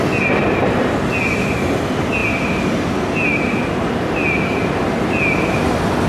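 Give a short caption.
Toyohashi Railway city-line tram running slowly round a tight curve, the wheels grinding and squealing on the rails as it swells closer.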